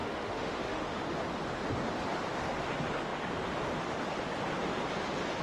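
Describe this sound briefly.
Steady rush of a whitewater river wave breaking and foaming along both sides of a canoe as it surfs in place on the wave.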